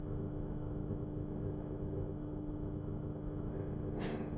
Arne Nováka, Brno-střed-Veveří, Česko - Radio-frequency EAS Systems, Central Library, Faculty of Arts MU
Recorded on Zoom H4n + Sennheiser MKH416 + Rode NTG 1 (binaural), 15.10.2015.
Jihomoravský kraj, Jihovýchod, Česko, 15 October